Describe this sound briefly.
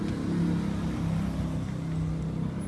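A steady low mechanical hum, like a motor or engine running.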